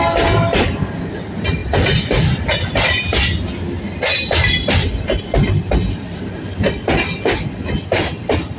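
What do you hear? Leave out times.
Loaded freight wagons, grain hoppers and container cars, rolling slowly past, their wheels clacking irregularly over the rail joints.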